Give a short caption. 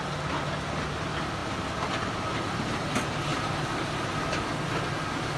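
FABO MiniMix-30 mobile concrete batching plant running: a steady machine hum with a thin high whine on top, and a few sharp clanks.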